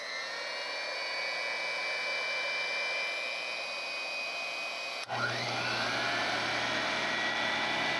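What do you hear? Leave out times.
Black & Decker Type A valve refacer's electric motors starting up.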